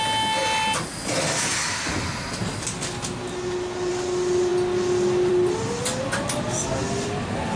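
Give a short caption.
Toyohashi Railway 780-series tram at departure.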